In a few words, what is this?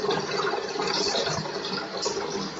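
running water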